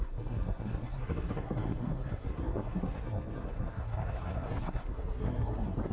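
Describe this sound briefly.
Heavy wind buffeting the microphone of a camera mounted outside a Jeep Gladiator as it drives along a gravel track, over a steady low rumble of the tyres on gravel.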